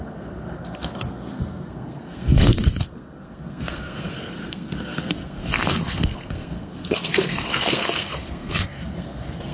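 Water splashing and sloshing as a smallmouth bass is dropped back into shallow water and swims off, about seven to eight seconds in. Before that, handling noise, with a loud low thump about two and a half seconds in.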